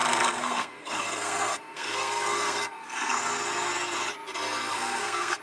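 Small 3/8-inch bowl gouge cutting into a wooden blank spinning on a wood lathe, rounding it off. The cutting comes in about five passes of a second or so each, with short breaks between, over the lathe's steady hum.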